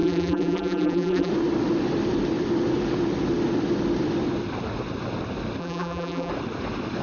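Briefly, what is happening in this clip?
Homemade model turbojet engine running with its afterburner lit: a loud steady rushing blast with a thin high turbine whine.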